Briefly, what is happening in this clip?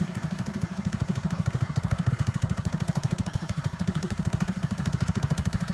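Predator 460cc single-cylinder engine on a custom trike idling steadily.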